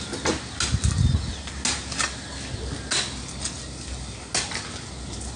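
About six sharp clicks and snaps at uneven intervals, the loudest a little past the middle, with a brief low rumble about half a second in.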